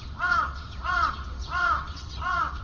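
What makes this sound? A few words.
crow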